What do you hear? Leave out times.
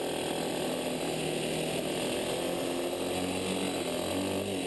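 Jaguar quad ATV's engine driving the bike over sand, its pitch rising and falling with the throttle.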